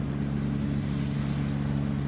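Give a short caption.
Firefighting helicopter flying low overhead with a bucket slung on a long line.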